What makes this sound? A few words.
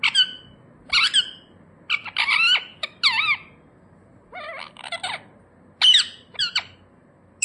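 parakeet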